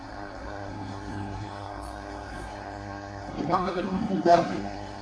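Steady electrical mains hum with many even overtones, a constant buzz under the talk. A man's voice speaks briefly about three and a half seconds in.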